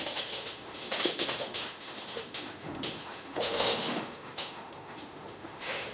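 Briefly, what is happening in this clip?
A Greater Swiss Mountain Dog and a blue merle dog play-fighting: snarling, whimpering and yipping, with many quick scrabbling clicks and scuffles of claws and paws on a laminate floor.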